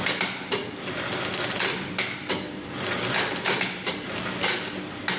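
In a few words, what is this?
sewing machine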